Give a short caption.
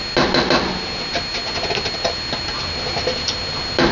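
A spatula scraping ketchup out of a glass measuring cup into a saucepan, with groups of quick clicking taps against the glass and the pot rim.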